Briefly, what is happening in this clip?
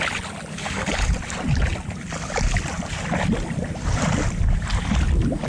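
Footsteps wading through shallow flooded rice-paddy water.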